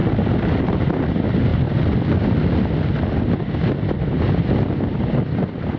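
Strong force-6 wind buffeting the camera microphone on an open beach: a steady, loud rumble with no letup.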